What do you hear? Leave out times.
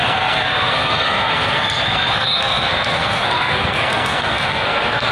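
Echoing din of a large sports hall during volleyball play: many voices talking and calling out over one another, with sharp ball hits and short high squeaks from the courts.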